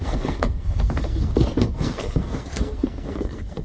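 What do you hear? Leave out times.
Footsteps crunching through fresh snow, an irregular run of short crunches and clicks over a steady low rumble.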